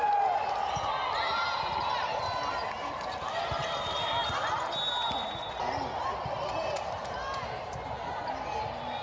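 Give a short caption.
Volleyball rally: the ball is struck and bounces a few times, sharp single hits, while players and spectators call out and chatter.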